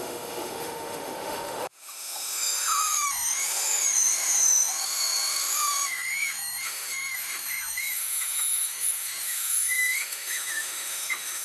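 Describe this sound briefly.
A drill press boring through the wooden handle scales on a steel cleaver tang.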